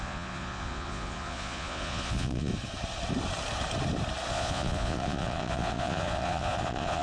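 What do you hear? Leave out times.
4x4 off-road vehicle engine revving up and down, its pitch rising and falling, while stuck in a reed swamp.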